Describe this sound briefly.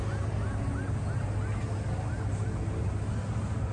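Outdoor ambience.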